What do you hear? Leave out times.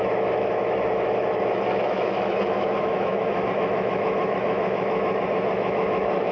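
O-gauge model train running on ScaleTrax track: the diesel locomotive's sound-system engine rumble over the steady rolling of the wheels and cars. Low hums in it change pitch a few times.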